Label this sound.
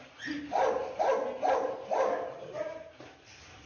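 dog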